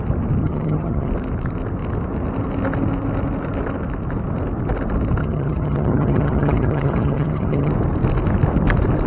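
Wind rush on the microphone and road noise from a moving bicycle, a steady low rush, with a few sharp clicks near the end.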